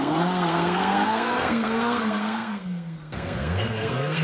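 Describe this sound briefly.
Turbocharged Honda Civic's engine revved up and down several times at the drag-strip start line.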